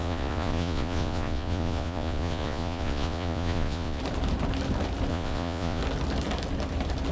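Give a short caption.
A fishing boat's engine running steadily with a low hum, under constant splashing and spattering of water.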